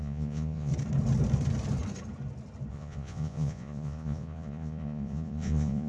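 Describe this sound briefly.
Scania K360IB coach's diesel engine droning under way with road rumble, heard inside the cabin.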